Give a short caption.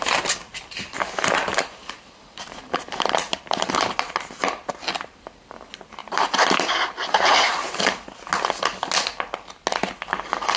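Plastic courier mailer and paper packaging being opened and handled: crinkling and tearing in irregular bursts with short pauses between them.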